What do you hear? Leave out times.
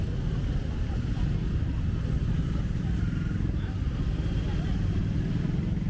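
Busy street ambience: motorcycles running and moving past among the chatter of a crowd, over a steady low traffic rumble.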